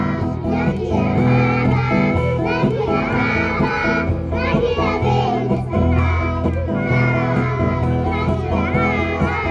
Berlin, Urbanstr., Nachbarschaftshaus - Sommerfest, kids choir
sommerfest (summerparty), kindergaren choir performing, kids of age 2-5
Berlin, Germany